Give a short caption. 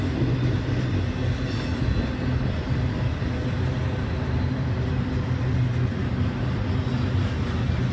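Double-stack intermodal well cars of a freight train rolling past: a steady low rumble of steel wheels on rail.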